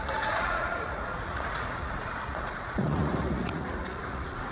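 Ice hockey game play in a rink: steady arena noise with scattered sharp clicks and a heavy thud about three seconds in, followed by a sharp tick.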